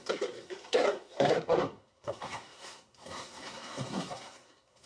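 Cardboard shipping box being handled and rummaged through: irregular scraping, rustling and knocking of cardboard and packing, with a couple of louder bumps about one to one and a half seconds in.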